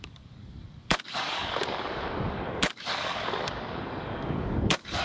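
A 12-gauge shotgun fires slugs three times, about two seconds apart. Each shot is a sharp report, with a steady rushing noise behind them.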